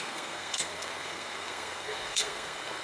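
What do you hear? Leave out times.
Chicken wire being handled.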